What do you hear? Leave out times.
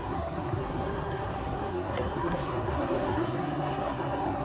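Used-oil burner stove running, its flame and blower making a steady noise under a pot of boiling water.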